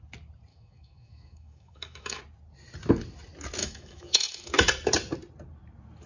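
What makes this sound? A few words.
valve spring compressor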